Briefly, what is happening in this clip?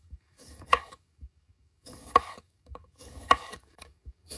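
Kitchen knife chopping on a wooden cutting board.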